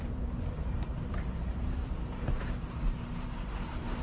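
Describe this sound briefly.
Steady low mechanical rumble with a constant hum, as from an unseen idling motor.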